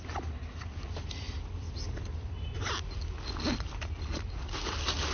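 Dry fallen leaves rustling and crunching under footsteps, with a few short scuffs and a rustling patch near the end, over a steady low rumble of wind on the microphone.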